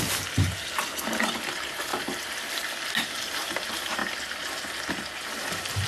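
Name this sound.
frying food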